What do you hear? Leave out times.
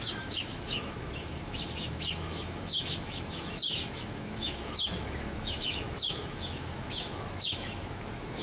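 Small songbirds chirping.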